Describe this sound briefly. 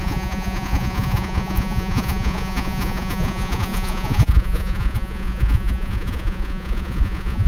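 Tractor engines running steadily under load while ploughing.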